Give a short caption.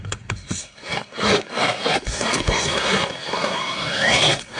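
Small electric RC rock crawler climbing a rock step: its motor and gear drive whine, rising and falling in pitch as the throttle is worked, with the tyres scrabbling on the rocks.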